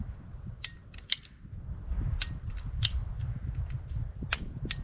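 Hand PVC pipe cutter being squeezed on an old PVC water pipe, its jaws and ratchet giving a run of sharp, irregular clicks, over a steady low rumble; the old pipe resists the cut and tends to break rather than cut cleanly.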